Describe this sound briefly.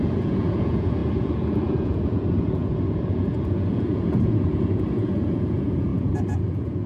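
Steady road and tyre noise inside a moving Toyota Prius's cabin, played at double speed.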